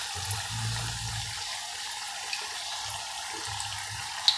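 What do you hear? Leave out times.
Besan-battered green chilies deep-frying in hot oil in an iron kadai.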